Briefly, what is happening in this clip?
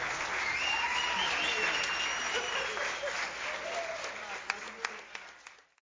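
Audience applauding, a dense, steady clapping that starts suddenly.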